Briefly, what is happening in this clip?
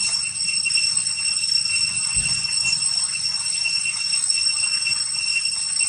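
A steady, high-pitched insect drone at one pitch with overtones, holding without a break.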